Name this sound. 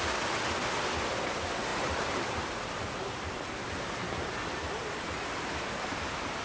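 outdoor ambience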